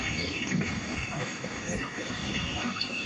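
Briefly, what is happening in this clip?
Amtrak passenger train cars rolling past, wheels clicking over the rail joints.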